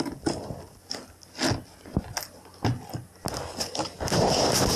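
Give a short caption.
Power drill boring into a rusty metal-covered bench top in short runs, with knocks and clatter of handling between.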